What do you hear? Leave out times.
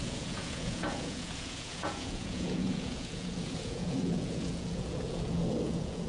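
Food sizzling on a flat-top griddle, with scattered clicks and scrapes of stirring.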